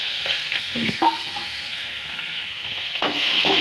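Vegetables sizzling in hot oil in a wok while being stirred, with a steady frying hiss. There are two sharp knocks of a utensil against the pan, one about a second in and one near the end, and the sizzle grows louder after the second.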